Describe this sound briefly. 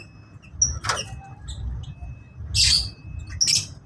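Lovebirds chirping in an aviary: a few short, sharp chirps.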